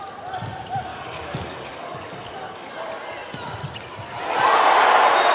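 A handball bouncing on an indoor court floor during play over low arena crowd noise; about four seconds in, the crowd suddenly rises into loud cheering.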